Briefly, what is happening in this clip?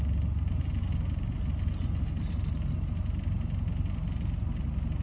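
Ford F1000 pickup's turbodiesel engine running at low revs, a steady low rumble heard from inside the cab as the truck moves off slowly.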